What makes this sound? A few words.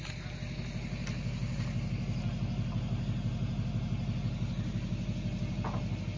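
truck engine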